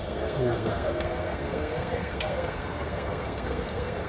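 Voices of people talking nearby over a steady low rumble.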